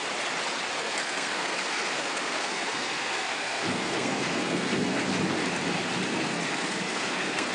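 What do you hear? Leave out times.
A heavy hailstorm: hail and rain falling hard on streets, parked cars and a balcony, a loud, dense, steady rush.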